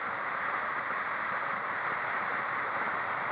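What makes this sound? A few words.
vehicle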